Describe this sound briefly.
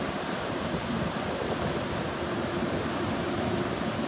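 Car wash air dryer blowers running: a steady, loud rush of air with a constant hum underneath.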